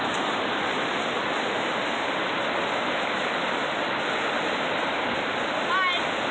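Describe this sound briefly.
Steady rushing of white-water rapids on Minnehaha Creek, an even, unbroken water noise.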